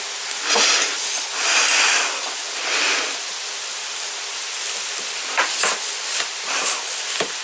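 Knife slicing through a frosted layer cake: soft scraping swishes as the blade passes through the sponge and icing, and sharp clicks as it meets the cutting board, one about half a second in and several near the end.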